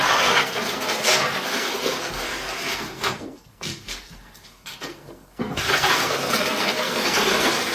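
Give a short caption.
Utility knife scoring a sheet of plexiglass, drawn along a straightedge.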